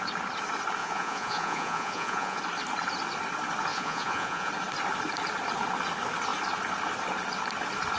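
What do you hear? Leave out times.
Steady outdoor background noise with a constant rushing hiss. Many short, high chirps or ticks are scattered through the first two-thirds.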